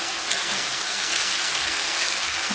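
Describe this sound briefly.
Chicken pieces and sliced onions sizzling steadily in a hot frying pan, stirred with a silicone spatula.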